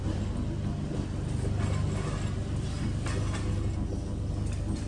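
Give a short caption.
Heavy demolition excavator's diesel engine running steadily under load, with repeated sharp cracks and clatter of concrete debris breaking and falling.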